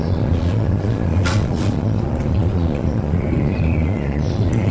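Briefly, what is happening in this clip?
Birds chirping in short scattered calls over a steady low background rumble.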